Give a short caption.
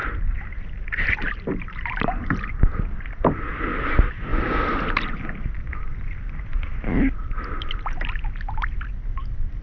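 Water sloshing and splashing in uneven surges, with small ticks and knocks throughout.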